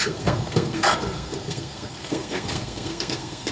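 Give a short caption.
Screwdriver backing out the mounting screws of a furnace fan and limit control switch.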